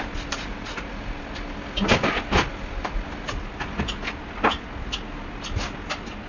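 Scattered clinks and scrapes of a metal spoon against a large steel pot and metal baking trays as minced-meat filling is spooned into fried eggplant halves, a few knocks louder than the rest, over a faint steady hum.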